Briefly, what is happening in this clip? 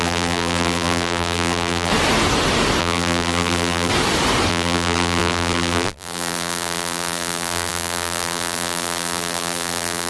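Muddy flash-flood water rushing in a loud, steady wash.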